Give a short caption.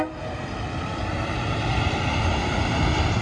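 Train horns fitted to semi-trucks, sounding chords as the trucks pass.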